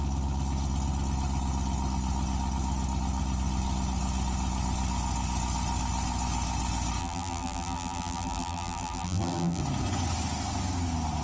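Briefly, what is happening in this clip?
Corvette C6's LS3 V8 with LG long-tube headers, X-pipe with hi-flow cats and B&B Fusion mufflers with the valves open, running at a cold-start fast idle.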